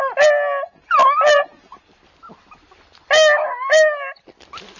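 A pack of beagles baying in three bouts of long bawls, the middle one short, with a pause of over a second before the last: hounds giving tongue as they work a rabbit's scent trail. Faint rustling through grass follows near the end.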